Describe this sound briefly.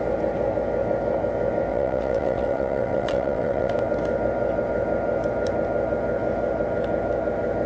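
O-scale MTH RailKing Aerotrain model train running slowly.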